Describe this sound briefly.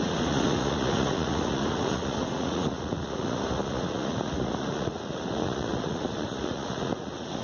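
Ocean surf breaking and washing up a rocky sand beach in a steady roar of waves, with wind rumbling on the microphone.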